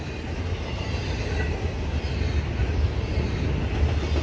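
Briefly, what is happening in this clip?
Double-stack intermodal freight cars rolling past: a loud, steady rumble of steel wheels on rail, with a repeating clickety-clack of the wheels.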